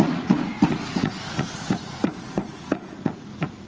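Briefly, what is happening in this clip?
Wooden pestle pounding in a large wooden mortar.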